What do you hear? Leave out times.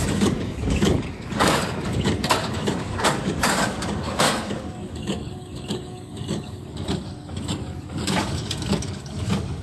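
Farm tractor engine running.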